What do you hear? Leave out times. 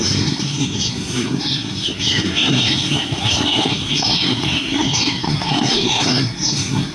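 Grey tabby kitten meowing faintly while being petted.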